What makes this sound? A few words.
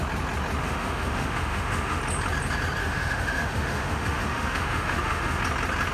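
diesel engine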